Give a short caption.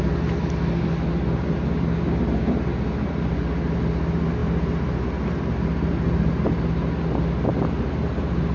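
Tugboat's diesel engine running steadily under load, a deep even drone that holds the same pitch throughout.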